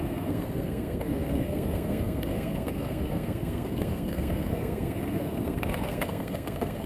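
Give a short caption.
Mountain bike ridden fast down a dirt and grass trail: a loud, steady rumble of wind buffeting the onboard microphone and knobby tyres rolling over the ground.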